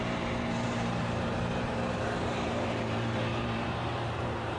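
A motor vehicle engine running with a steady low hum.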